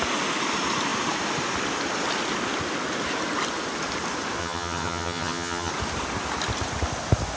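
Shallow stream water running over and around rocks, a steady rushing. A few soft thumps come near the end.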